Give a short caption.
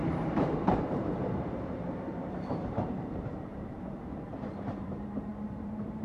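British Rail Class 318 electric multiple unit pulling away along the platform, its rumble and motor hum fading steadily as it recedes. A few sharp clicks of the wheels over rail joints break through.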